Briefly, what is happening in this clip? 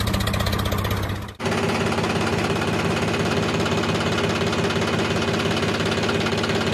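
Diesel tractor engine running steadily with a fast, even knock.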